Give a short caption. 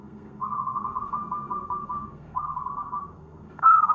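Zebra dove (local perkutut) singing: phrases of rapid, rolling coos.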